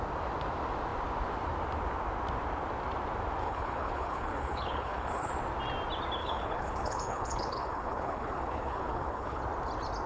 Daisy Dip, Swaythling, Southampton, UK - 002 Birdsong, child, mum playing football
In Daisy Dip, with a Tascam DR-40
2 January 2017